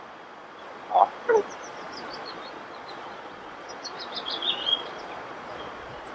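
Willow ptarmigan hen giving two short, low calls about a second in. Around them come two runs of high, thin bird notes that step down in pitch, the second one louder, in the middle.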